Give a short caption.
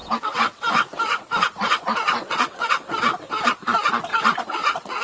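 A flock of ducks and chickens calling.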